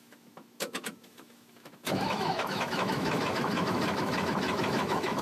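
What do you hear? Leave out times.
A short beep and a few clicks.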